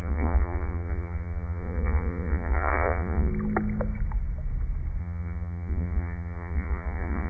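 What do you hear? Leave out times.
Rubber wellington boots wading slowly through a shallow puddle, the water sloshing and splashing in several drawn-out surges. The audio is slowed down by slow-motion recording.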